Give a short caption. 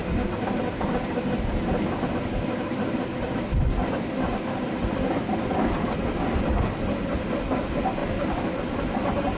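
Train running along the track, heard from the driver's cab.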